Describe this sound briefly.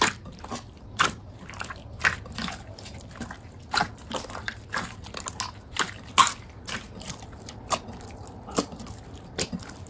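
Jelly slime being squished and poked by hand.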